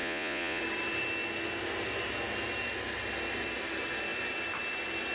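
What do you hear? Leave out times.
Food Network stand mixer running steadily on a low setting (3 of 10), its beaters churning brownie batter in a glass bowl, with a constant whine.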